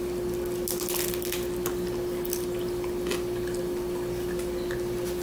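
Close crunching and chewing of a hard-shell taco: a quick run of crunches about half a second in, then a few fainter scattered crunches, over a steady low hum.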